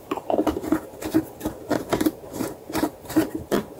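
Ink bottles being picked up, moved and set down on a work table: a faint, irregular string of light knocks and clicks, several a second.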